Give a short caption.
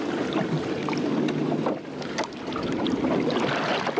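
Small boat afloat, with wind on the microphone and water moving against the hull over a steady low hum.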